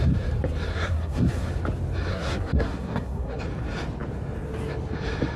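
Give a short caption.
Footsteps and camera handling while walking up stone steps.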